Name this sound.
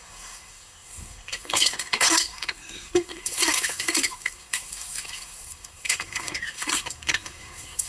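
cooking pot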